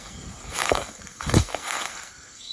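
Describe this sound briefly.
Footsteps through grass and weeds, soft and irregular.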